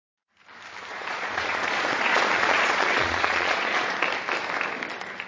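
Audience applause that fades in about half a second in, swells, then fades away near the end.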